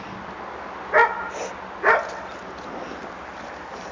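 A dog barking twice, a little under a second apart.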